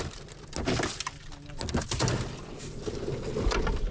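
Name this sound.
ice breaking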